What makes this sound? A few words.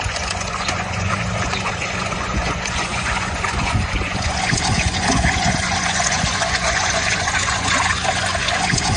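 dripping whey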